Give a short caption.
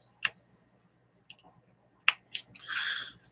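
Hands handling small objects and packaging: scattered sharp clicks and taps.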